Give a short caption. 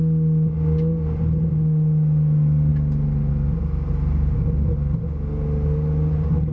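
BMW 323ti Compact rally car's 2.5-litre straight-six running at low, fairly steady revs while the car rolls slowly, heard from onboard.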